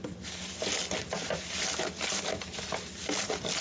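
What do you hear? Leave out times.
Hands squishing slime. First, foam-bead slime (floam) crunches and crackles with a dense hiss.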